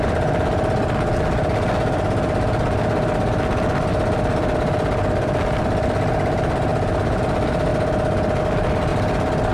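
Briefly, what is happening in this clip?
Engine of a motorized outrigger boat (bangka) running steadily under way, a loud constant drone holding one unchanging pitch.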